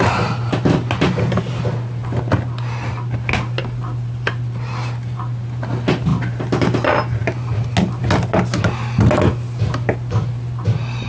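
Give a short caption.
Screwdriver and small parts clicking and knocking against a Stihl MS180C chainsaw's body as a bushing is pushed into its tight groove.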